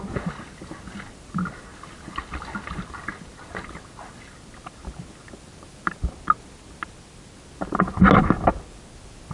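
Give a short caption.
Bathwater splashing and sloshing in a tub as a hand scoops water over a soaked fake fur coat, in irregular bursts.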